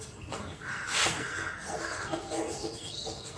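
Chalk scratching and tapping on a chalkboard as words are written, with a bird calling in the background.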